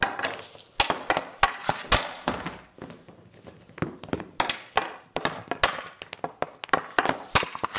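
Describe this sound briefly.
Hockey pucks being shot off a TPS R8 stick on a concrete floor: a long run of sharp clacks and cracks as the blade slaps the concrete and strikes the puck and the pucks bang into the concrete wall, coming in clusters with short gaps.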